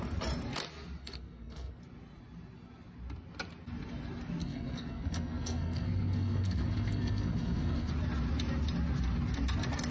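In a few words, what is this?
metal plate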